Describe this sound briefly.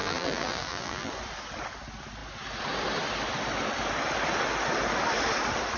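Small waves washing up a sandy beach and drawing back, in slow swells.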